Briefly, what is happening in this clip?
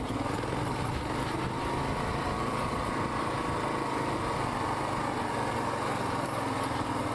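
Kawasaki KLR650's single-cylinder four-stroke engine running steadily as the dual-sport motorcycle rides along a dirt trail, its pitch holding fairly even with only slight rises.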